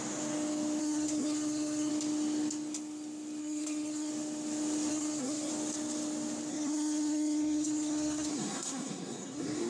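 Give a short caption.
CNC wood router running: a steady high-pitched whine of the spindle motor over the rush of a dust collector, with a few light ticks.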